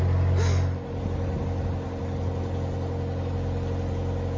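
Narrowboat engine running steadily under way, a low even drone that drops slightly in level about a second in.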